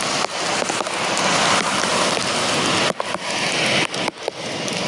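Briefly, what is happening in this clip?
Heavy rain pouring down, with large drops striking close to the microphone as many sharp, irregular taps over a steady hiss.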